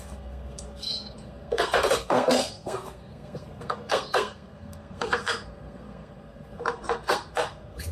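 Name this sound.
cordless drill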